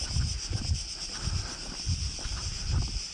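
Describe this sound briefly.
A steady high-pitched insect chorus from the scrub.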